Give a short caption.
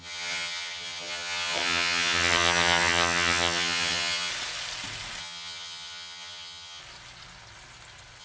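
Minced aromatics and seasoning frying in oil in a steel wok.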